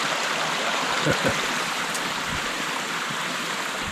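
A steady hiss of rushing noise, with two short dull knocks close together about one and a half seconds in and a softer bump near the end.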